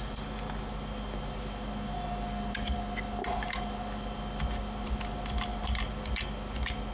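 Scattered clicks of a computer keyboard and mouse, a few at a time with pauses between, over a steady low electrical hum.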